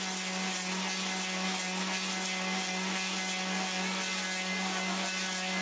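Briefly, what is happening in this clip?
Clog-copying lathe running and carving a wooden clog: a steady motor hum with a strong low tone under the constant noise of the cutter shaving the wood.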